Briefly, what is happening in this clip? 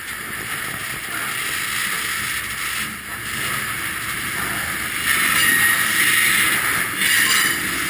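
Freight train rolling along the track, heard from aboard a car: a steady rumble of steel wheels on rail.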